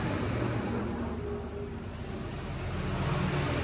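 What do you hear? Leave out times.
A motor vehicle engine running close by.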